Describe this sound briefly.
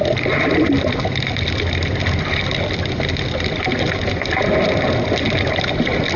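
Water sloshing and churning heard from underwater, muffled through a camera housing.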